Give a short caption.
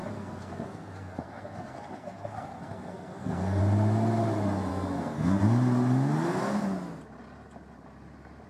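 Toyota Land Cruiser 80 series engine revving up and down under load while climbing a steep, slippery clay and rock track, in several stretches of rising and falling revs.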